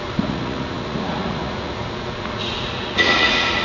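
Tennis ball knocked by a racket on an indoor court, a single sharp knock about half a second in, over a steady hum of ventilation. A little after three seconds a louder burst of hiss cuts in.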